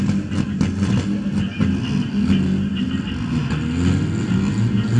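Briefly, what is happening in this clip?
Car and quad engines running and revving as they circle slowly, their pitch rising and falling over and over.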